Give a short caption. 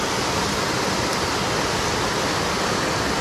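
Steady rush of water pouring down a concrete dam wall and splashing into the pool below.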